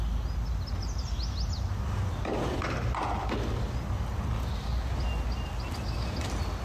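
Horse moving on soft sand arena footing under a steady low rumble, with a short noisy burst a little past two seconds in.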